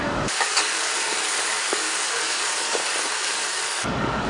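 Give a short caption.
Hand brush scrubbing a wet, detergent-covered blanket on a stone floor, a steady rasping noise.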